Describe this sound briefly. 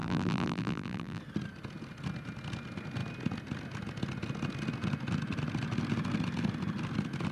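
Multi-engine modified pulling tractor's engines running loud at high revs under load, with a faint whine rising and falling above the engine note.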